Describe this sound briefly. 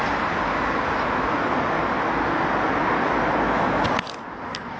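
Steady road and wind noise from a moving car with its window open.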